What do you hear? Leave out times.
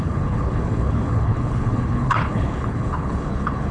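Handling noises from hand work at a motorcycle's clutch adjuster.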